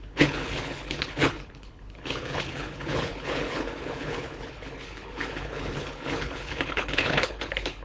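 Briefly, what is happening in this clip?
Plastic packaging crinkling and rustling as a clothing parcel is torn open and unwrapped by hand.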